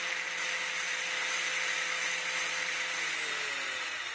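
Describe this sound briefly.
Angle grinder running steadily with its disc grinding the head off a steel drive-chain pin, to free the pin for the chain breaker.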